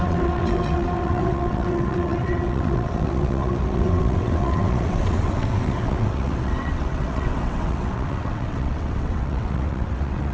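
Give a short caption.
Historic tramcar TW 80 rumbling along its street rails as it approaches and passes close by, with a single clunk as it goes past.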